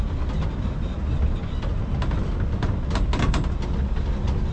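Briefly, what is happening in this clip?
Open-back pickup-truck taxi riding down a rough dirt road: a steady low rumble of engine and tyres, with frequent rattles and knocks from its metal frame and rails as it bounces.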